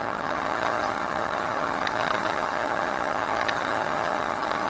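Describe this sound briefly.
Steady road noise of a vehicle driving at cruising speed, heard from inside the cabin: engine and tyre noise running evenly.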